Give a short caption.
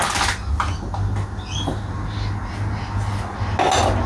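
Light knocks and clicks with short stretches of rustling as a small wooden box is handled and rummaged through.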